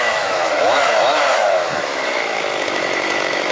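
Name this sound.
chainsaw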